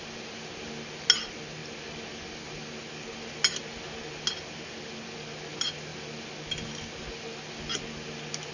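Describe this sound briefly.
Metal fork clinking and scraping against a ceramic bowl as it beats raw egg, canned tuna and moringa leaves together, in irregular clinks, over a steady low hum.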